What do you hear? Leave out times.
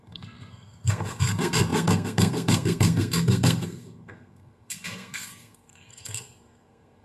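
Screwdriver blade scraping and prying along the seam of a plastic AC adapter case to split it open.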